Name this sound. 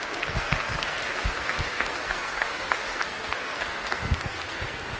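applause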